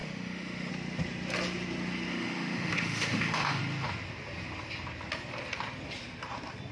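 Plastic toy vehicles handled on a wooden floor, giving scattered light clicks and knocks, over a steady low hum.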